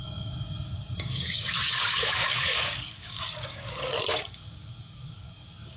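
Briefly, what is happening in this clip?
A few knocks and rustles of bamboo shoot pieces being handled.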